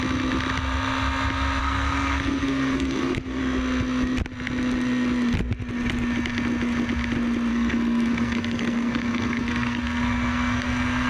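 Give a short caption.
Motorcycle engine running at a steady cruising pitch that drifts slightly up and down, over a constant rush of wind and road noise.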